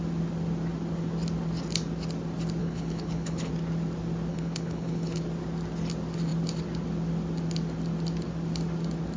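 Fine paintbrush dabbing and scratching on a small piece of paper card, a run of light, crisp, irregular ticks starting about a second in, over a steady low hum.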